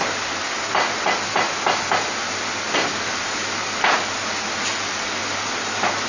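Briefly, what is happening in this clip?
Chef's knife chopping vegetables on a plastic cutting board.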